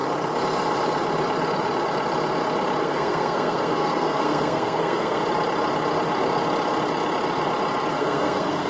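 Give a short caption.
Diesel engine of a Hidromek backhoe loader running steadily as it digs.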